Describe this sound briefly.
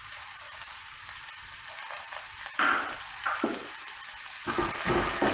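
Chopped onion sizzling in hot coconut oil in a pan, a steady hiss.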